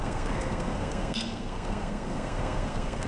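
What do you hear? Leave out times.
Steady low hum of the room and sound system.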